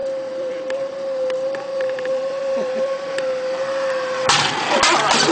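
Zip line trolley running along the steel cable with a steady high whine. About four and a half seconds in, the whine stops and a loud clatter and rattle begins as the trolley reaches the stop at the landing.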